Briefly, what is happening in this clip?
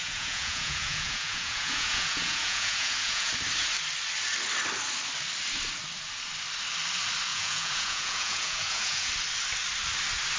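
Model electric train running around its track: a steady hissing whir from the wheels on the rails and the small motor.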